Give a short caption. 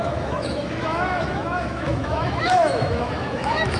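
Basketball being dribbled on a hardwood gym floor.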